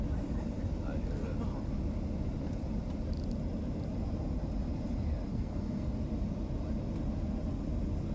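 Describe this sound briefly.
Jet airliner cabin noise while taxiing: a steady low rumble from the idling engines and the wheels rolling along the taxiway.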